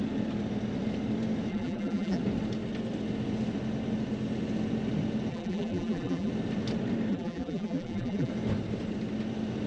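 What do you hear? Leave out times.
Bobcat E42 mini excavator's diesel engine running steadily under hydraulic work, heard from inside the cab.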